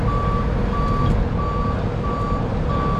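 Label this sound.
travel lift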